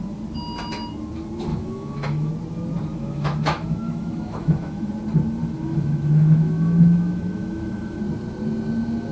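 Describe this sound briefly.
Škoda RegioPanter electric multiple unit pulling away from a stop, heard from the driver's cab. Several whining tones from the traction drive climb steadily in pitch as the train gathers speed.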